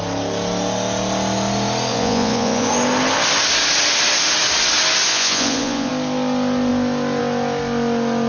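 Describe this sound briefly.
Turbocharged 5.3-litre V8 making a pull on a chassis dyno. It runs steadily.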